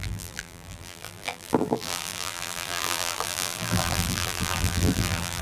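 A few light clicks of a spoon scraping chili paste from a glass bowl. From about one and a half seconds in, plastic-gloved hands knead raw meat with the paste in a stainless-steel bowl, giving a steady wet squishing.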